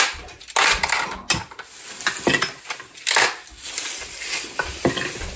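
White plastic ice cube tray being pressed and twisted, the ice cracking loose with several sharp cracks and clatters, the loudest near the start and about three seconds in.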